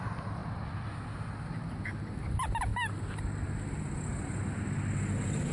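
A 9-week-old Miniature American Shepherd puppy giving a quick run of three or four short, high yips, about half a second in all, around the middle, over a steady low background rumble.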